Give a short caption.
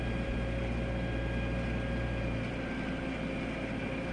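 SAME Silver tractor engine running steadily, heard from inside the cab.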